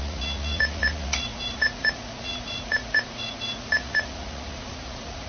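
ELK M1 alarm keypad sounding its exit-delay countdown: short double beeps about once a second, which stop a little over three and a half seconds in as the exit time runs out. A single faint click comes about a second in.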